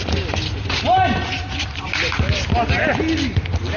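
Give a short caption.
Basketball bouncing on an outdoor hard court, with many short thuds throughout, mixed with running footsteps and players' brief shouts.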